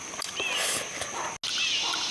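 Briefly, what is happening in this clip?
Close-up eating sounds: wet smacks and sharp clicks of a mouth chewing grilled fish. Behind them run a steady high insect drone and a short chirping call that comes a few times.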